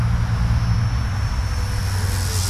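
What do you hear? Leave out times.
Blade 200 SRX radio-controlled electric helicopter in flight.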